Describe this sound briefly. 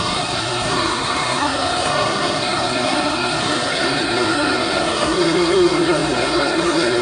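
Steady hum of a Cincinnati 175FMX8 CNC hydraulic press brake's hydraulic pump and motor running idle, with several held whine tones that swell and fade slightly.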